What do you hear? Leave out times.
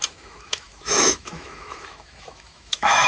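Eating sounds of a man eating rice and pork by hand: small wet clicks and lip smacks, and short sharp breaths through the mouth.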